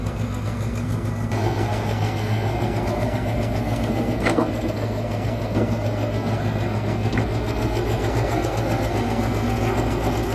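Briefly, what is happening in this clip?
Diesel engine of an L&T-Komatsu tracked excavator running steadily as it digs and loads soil.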